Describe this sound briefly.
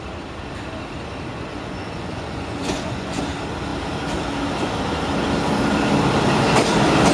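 A diesel-hydraulic shunting locomotive running along station track, its engine and wheel clatter growing louder as it approaches.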